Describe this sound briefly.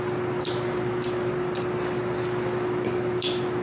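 A metal fork clinking and scraping against a ceramic plate while eating, in scattered irregular taps.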